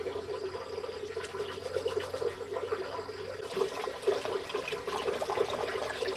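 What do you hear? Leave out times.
Dishes being washed by hand in a metal basin of water: water sloshing and splashing, with many small clinks and knocks of the dishware.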